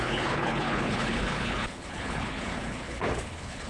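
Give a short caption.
Water poured from a plastic basin over wet doormats in a plastic laundry basket.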